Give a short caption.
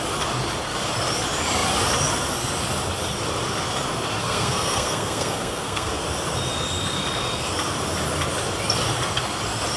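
Slot cars racing on a multi-lane track.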